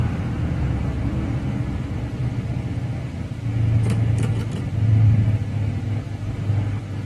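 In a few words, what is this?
rumble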